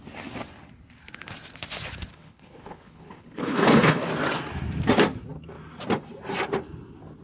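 Plastic knocks and scraping as a discarded inkjet printer is handled and its lid lifted: a longer scrape about three and a half seconds in, then a few sharp knocks.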